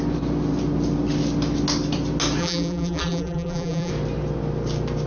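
Several sharp clicks and light taps, scattered and irregular, over a steady low electrical hum. These are the small sounds of hands and kitchenware handling sticky nut-burger mixture while shaping it into patties.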